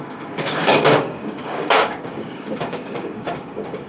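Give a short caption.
Tools and metal parts being handled at a workbench: scattered knocks and clanks.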